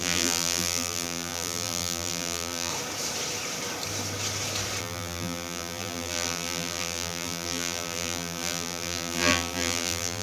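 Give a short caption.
Kitchen work: pots and dishes clinking.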